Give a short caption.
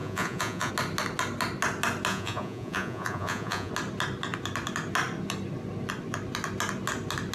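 Metal spoon clinking against the inside of a small ceramic bowl while stirring a thick sauce into hot water.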